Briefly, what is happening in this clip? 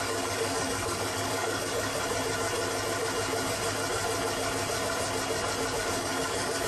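Stainless steel pot heating on an electric hotplate, giving off a steady, engine-like hum over a hiss, much like an engine idling.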